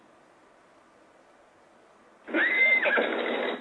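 A recorded horse whinny played back from a small handheld talking pen, once, for about a second and a half near the end. It sounds thin, with the top of the sound cut off. It rises to a high held note and then drops away.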